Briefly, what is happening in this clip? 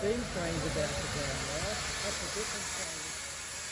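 Steam locomotive 3526, a NSW 35 class 4-6-0, hissing steam steadily as it drifts slowly into the platform.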